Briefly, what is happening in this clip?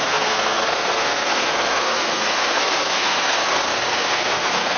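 Loud, steady rush of wind and road noise on the camera's microphone as the Suzuki Swift Sport drives at speed, with its engine faint underneath.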